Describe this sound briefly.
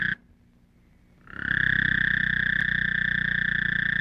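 Night chorus of trilling frogs, a steady high-pitched trill over a lower hum.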